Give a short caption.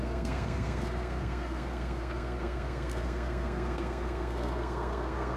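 Fishing boat's diesel engine running with a steady low drone, with a few light knocks from the deck.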